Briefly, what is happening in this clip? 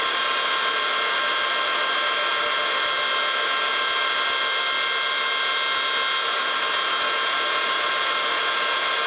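Metal lathe running at a steady spindle speed, a constant whine of several steady pitches from its motor and gearing, with the trepanning tool set up to cut into a spinning block of acetal.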